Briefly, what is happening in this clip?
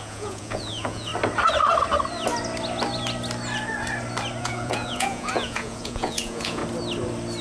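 Chickens peeping and clucking in many short falling notes.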